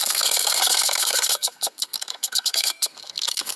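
Socket ratchet wrench clicking while a bolt is tightened: a fast run of clicks for about two seconds, then slower, separate clicks.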